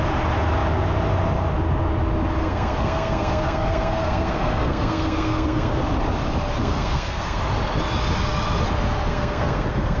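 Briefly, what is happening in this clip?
Electric dirt bike's motor whining while riding, its pitch slowly rising and falling with speed, over a steady low rumble of wind on the microphone.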